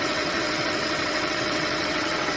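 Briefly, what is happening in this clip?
Audi S8's 5.2-litre FSI V10 idling steadily while still warming up from a cold start. A faint high-pitched note runs over the idle.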